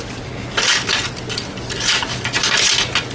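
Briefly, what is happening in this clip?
Scissors snipping through a floppy disk's thin magnetic media disc: a run of short, sharp snips at uneven spacing.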